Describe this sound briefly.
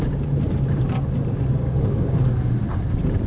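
Pajero Mini kei 4x4's engine droning steadily inside the cabin, with tyre and road noise and scattered clicks and knocks over the rough forest road.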